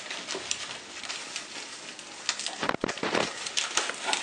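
Plastic bubble-wrap packaging crinkling and crackling as it is handled and pulled open around a docking station, with a few louder crackles about three seconds in.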